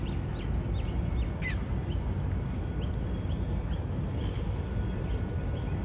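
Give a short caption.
Small birds chirping, many short high calls scattered throughout, over a steady low rumble.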